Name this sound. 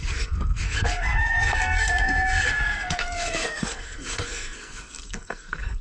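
rooster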